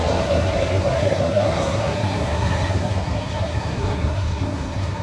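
Trenitalia Jazz electric multiple unit pulling away and gathering speed. Its traction drive whines in a slowly rising pitch over a low rumble of the running gear, fading slightly as the train moves off.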